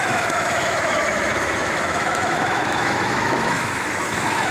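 Motor vehicle engine running steadily at idle, with a whine that wavers gently in pitch.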